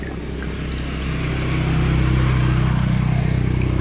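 Low, steady motor hum that swells about a second in and eases off near the end, over the hiss of running water.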